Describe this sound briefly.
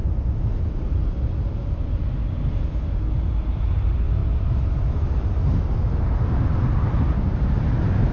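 Steady low rumble of wind and road noise from a moving car, with wind buffeting the microphone.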